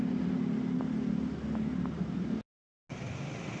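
A car engine idling close by, a steady low hum, that cuts off abruptly after about two and a half seconds. After a brief silence, noisy street traffic follows.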